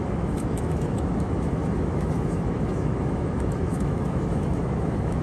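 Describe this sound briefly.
Airliner cabin noise: a loud, steady low rumble of engines and rushing air.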